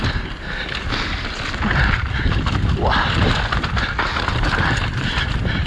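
Mountain bike riding fast down a dirt forest singletrack: the tyres rumble over the ground, the bike clatters over bumps and roots, and wind buffets the microphone.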